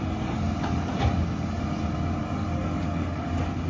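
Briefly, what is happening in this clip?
Caterpillar 320C hydraulic excavators' six-cylinder diesel engines running steadily under digging load, with a few short knocks as the buckets work the soil.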